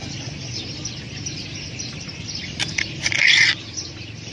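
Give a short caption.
Chickens clucking around the yard over a steady high hiss, with a few short sharp knocks and clatters scattered through.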